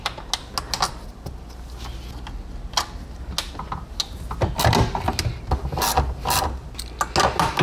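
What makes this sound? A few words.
hand tools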